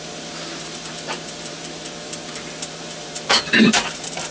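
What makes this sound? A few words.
spatula on pan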